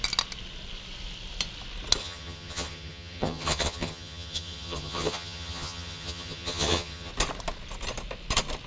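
Metal tongs clicking and scraping against a pot as meatballs are turned in sauce, in irregular clinks, over a faint steady sizzle from the hot pan.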